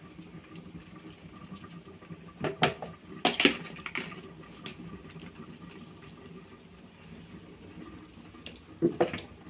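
Water dripping and splashing as scalded beef tripe and bones for panelada are lifted out of their hot water, with a few short knocks against the pot about three and four seconds in and again near the end.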